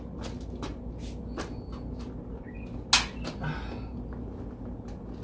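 Small clicks and knocks from handling refrigerant gauge manifold hoses at an air conditioner's outdoor unit, with one sharp knock about two and a half seconds in, over a steady low rumble.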